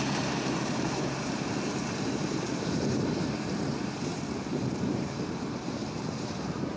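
Hot rod coupe's engine running as the car pulls away down the road, fading slightly, with wind noise on the microphone.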